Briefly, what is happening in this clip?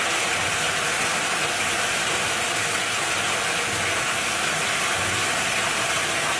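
Plastic pipe granulator running while plastic pipe is fed into its hopper and chopped up by the rotor knives: a loud, steady grinding hiss.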